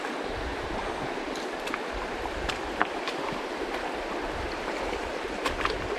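Shallow river running over small rapids: a steady rush of water, with a few brief sharp ticks scattered through it.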